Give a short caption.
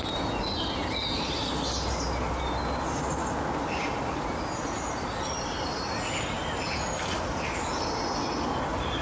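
Outdoor ambience.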